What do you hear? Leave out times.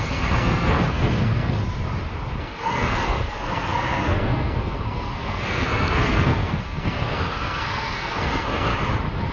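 Riding an electric KTM Freeride dirt bike on a dirt track, heard from a helmet-mounted camera.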